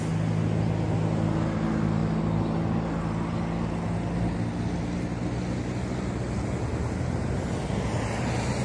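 A distant engine drones steadily over a wide rush of wind noise, growing fainter after about five seconds.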